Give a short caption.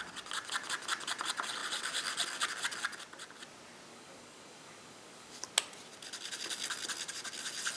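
A stick stirring acrylic paint in a small paper cup.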